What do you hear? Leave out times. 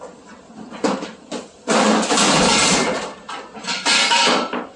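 A man tripping over a table saw and falling to the floor.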